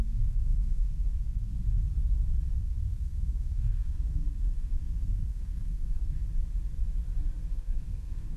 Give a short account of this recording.
Somewhat sonically isolated from the surrounding combustion engine soundscape of Seoul, this 300(?) meter tunnel is a dedicated and well used cycle-way. As cyclist enter and exit from either end so do sounds emerge from relative silence. The sonic behaviour is odd and gives the place it's own particular characteristic. All sound sources are in continuous motion.